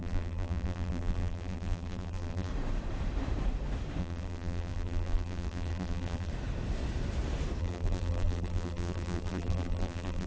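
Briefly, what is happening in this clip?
Freight train's boxcars rolling past at close range: steady, unbroken wheel-on-rail noise with a clattering of the wheels over the track.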